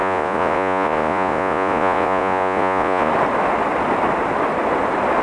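Steady rushing of fast-flowing river water over a shallow riffle, an even hiss with no let-up.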